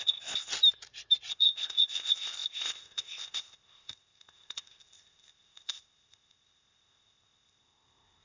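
Ferro rod struck repeatedly with a steel striker, a quick run of rasping strokes about three a second with a thin metallic squeal, throwing sparks onto plastic shavings that do not catch. Two sharp clicks follow a little later.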